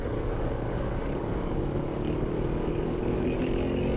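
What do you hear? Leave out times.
The single-cylinder engine of a BMW G 310 GS motorcycle running steadily while the bike rides through slow city traffic, heard from a camera mounted on the bike.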